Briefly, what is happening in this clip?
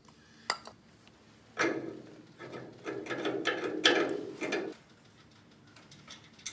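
Hand-fitted metal parts rubbing and scraping against the painted steel chassis.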